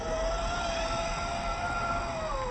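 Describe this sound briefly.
Electric motor and gears of a radio-controlled scale crawler truck whining steadily as it drives through a shallow creek.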